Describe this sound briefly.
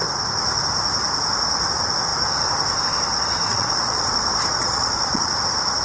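Insects calling in a steady, unbroken high-pitched chorus.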